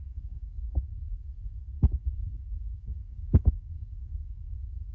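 Wind buffeting the microphone as a steady low rumble, with a few sharp knocks: one about a second in, then close pairs at about two and three and a half seconds in.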